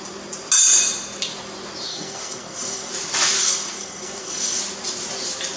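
A metal spoon clinks sharply against a ceramic plate about half a second in, ringing briefly. It is followed by softer scraping and rustling of dishes and cutlery.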